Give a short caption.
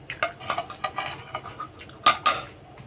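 Metal spoon scraping and clinking against a plate while the last of a meal is scooped up: many short, irregular scrapes and clicks, some with a brief ring.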